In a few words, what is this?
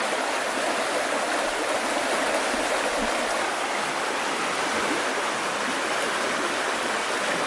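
stream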